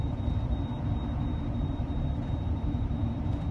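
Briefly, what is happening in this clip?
Steady low engine rumble and hum inside the cabin of a moving passenger vehicle, with a thin, steady high whine over it.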